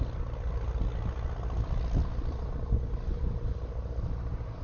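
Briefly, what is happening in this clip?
Tractor engines running as a line of tractors drives past one after another.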